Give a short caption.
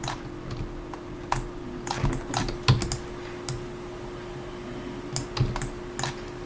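Computer keyboard keys and mouse buttons clicking at an irregular pace, some in quick runs of two or three, over a faint steady hum.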